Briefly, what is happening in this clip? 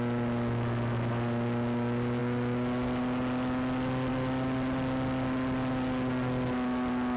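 Radio-controlled model Cessna's motor and propeller, heard from a camera on board: a steady droning hum at cruise throttle.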